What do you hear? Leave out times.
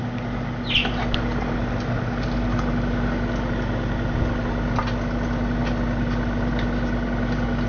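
Humidifier running with a loud, steady hum. A cockatiel perched on it gives three short chirps.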